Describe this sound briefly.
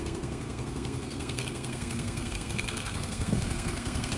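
Benelli Quattronove 49x scooter's small two-stroke engine idling.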